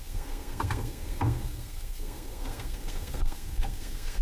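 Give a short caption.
Light scratching, rustling and small knocks of hands handling a removed crankshaft vibration dampener.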